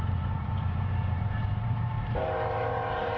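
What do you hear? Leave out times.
Diesel freight locomotive's multi-chime air horn sounding a short blast.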